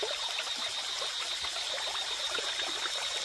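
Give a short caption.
Shallow stream trickling over rocks, with scattered light splashes and drips as a gutted snake is rinsed in the water. A steady high-pitched tone runs under it.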